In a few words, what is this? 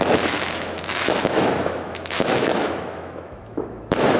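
firework battery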